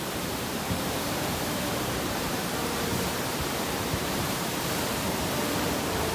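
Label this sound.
river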